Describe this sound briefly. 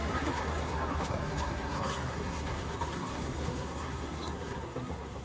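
Heavy earthmoving machinery at work.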